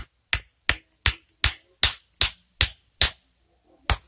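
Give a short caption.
Hammerstone striking a stone blank held against a rock anvil.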